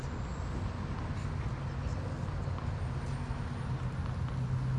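Steady low hum and rumble of background noise, with no clear events standing out.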